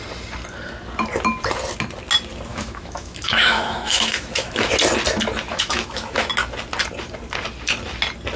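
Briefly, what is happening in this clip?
Eating sounds at a meal of gamjatang: spoons and chopsticks clicking and clinking against bowls in scattered irregular taps, with chewing between them.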